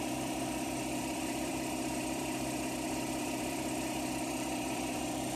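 Husky Pro 230-volt, 3.2 hp electric air compressor running steadily under load, pumping air into its tank, with a fast regular low pulse.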